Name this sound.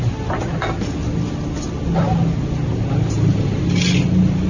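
cooking utensils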